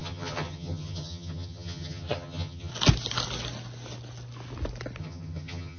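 Packaging crinkling and rustling as a garment is pulled from its wrapping, with scattered crackles and one sharper knock about three seconds in, over a steady low hum.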